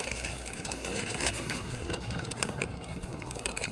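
Outdoor ambience by a lake: faint, distant voices over a steady background noise, with a few short sharp clicks.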